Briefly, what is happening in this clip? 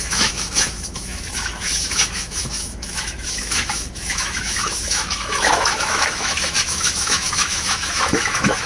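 A toilet brush scrubbing and swishing in the water of a sump pit, scouring iron ochre off the submersible pump and its pipes, with small splashes and scrapes in uneven spells.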